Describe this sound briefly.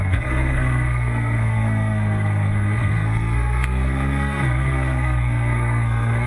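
Racing motorcycle engine heard from a tail-mounted onboard camera at speed.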